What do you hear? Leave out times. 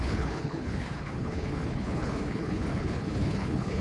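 KAI CC 201 diesel-electric locomotive moving along the platform with its passenger coaches, its diesel engine running as a steady low rumble.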